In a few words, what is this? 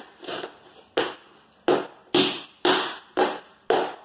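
tap shoes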